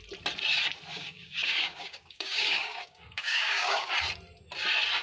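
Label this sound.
spatula stirring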